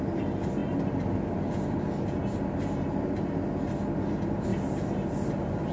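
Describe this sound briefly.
Steady drone of a car driving at road speed, heard from inside the cabin: tyre and engine noise with a low hum.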